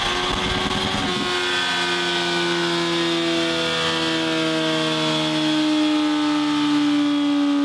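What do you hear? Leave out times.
Suzuki Katana's inline-four engine running hard on a dynamometer. First on its stock exhaust.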